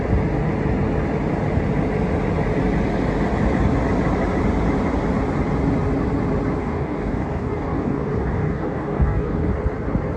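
Humvee's turbo-diesel V8 idling steadily, a constant low rumble with a steady hum and a faint whine over it.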